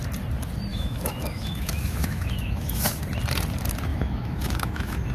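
Scissors snipping open a plastic packet of shredded coconut and the packet crinkling in the hands, heard as scattered sharp clicks and rustles, the loudest about two and a half seconds in, over a steady low background rumble.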